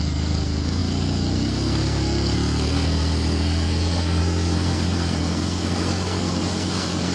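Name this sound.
motorcycle engine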